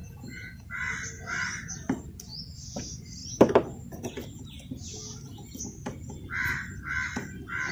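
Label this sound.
crow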